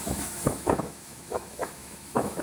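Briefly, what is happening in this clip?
Speed boat running fast over the water: a steady rush of engine, wind and spray.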